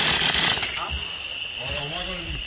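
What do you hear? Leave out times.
A chainsaw running in the background.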